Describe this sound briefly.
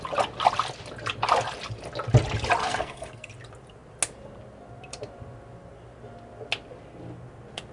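Vegetables being washed by hand in a stainless steel bowl in a kitchen sink: a few knocks against the bowl.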